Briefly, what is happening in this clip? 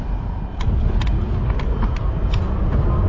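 Riding noise picked up by a bicycle-mounted camera. After a quieter start with a thin high tone.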